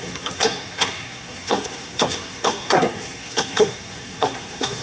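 Irregular sharp metallic clicks, about a dozen, from a metal lathe as its crank handles and controls are worked by hand, over a faint steady low hum.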